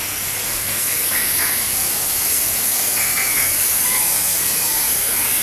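Torrential rain falling steadily: a dense, even hiss.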